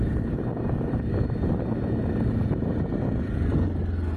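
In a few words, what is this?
ATV engine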